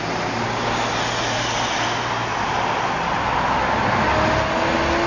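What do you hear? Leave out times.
Highway traffic going by close at hand: a continuous wash of tyre and engine noise from passing cars.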